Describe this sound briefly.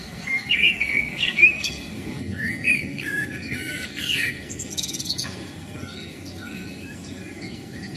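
Songbirds singing.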